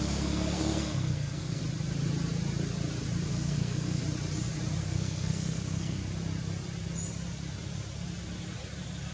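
Steady low drone of a motor engine running, holding at a constant pitch without revving.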